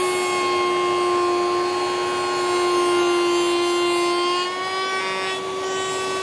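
Table-mounted router running with a steady high whine as its tongue-and-groove bit cuts the tongue on the end of a wooden rail. The pitch sags slightly in the middle, while the bit is under load in the wood, then picks back up.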